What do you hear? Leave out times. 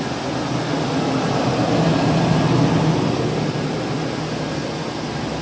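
1999 Chevrolet 1500 Z71 pickup's V8 engine idling steadily.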